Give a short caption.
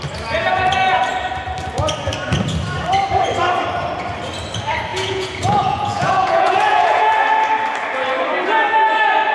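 Futsal ball being kicked and bouncing on the hall's wooden court in play, with voices calling out across the hall.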